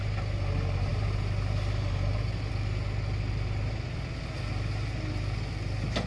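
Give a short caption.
JCB 3DX backhoe loader's diesel engine running steadily while the backhoe arm digs and lifts a bucket of mud.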